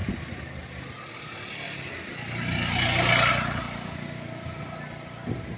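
A motor vehicle passing by: its engine hum and road noise swell about two and a half seconds in and fade again.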